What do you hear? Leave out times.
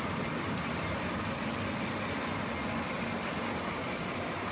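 KHL-400 ring die organic fertilizer granulator running: a steady mechanical hum with low tones that holds even throughout.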